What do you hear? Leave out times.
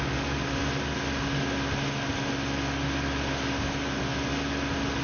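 Motorboat engine running steadily under way, holding a constant pitch and level throughout.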